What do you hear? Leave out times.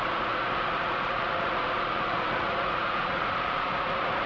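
Inline-four sport motorcycle engine heard from onboard at track speed, revs slowly climbing as it pulls through a bend, under heavy wind rush.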